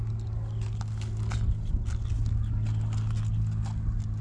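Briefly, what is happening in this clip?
A steady low motor drone runs throughout, with scattered light clicks and knocks of close handling over it.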